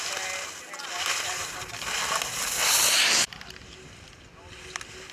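Ski edges scraping and hissing on hard snow as slalom skiers carve past close by, loudest in a rush of scraping about two and a half seconds in that cuts off suddenly, with a few sharp clacks.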